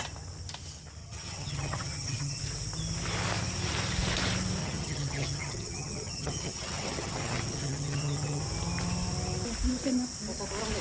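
A steady high-pitched insect chorus, with the rustling and flapping of tent fabric being spread and handled, over a low rumble.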